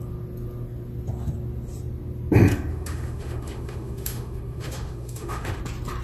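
Small clicks and taps of a screwdriver and fingers working in a laptop's plastic chassis as the battery screws come out and the battery is lifted free, with one louder short thump about two seconds in, over a steady low hum.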